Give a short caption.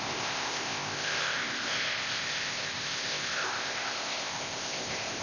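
High-pressure water spraying steadily from car wash wands, a continuous loud hiss.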